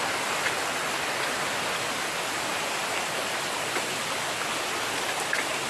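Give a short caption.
Shallow mountain stream running over rocks: a steady rush of water.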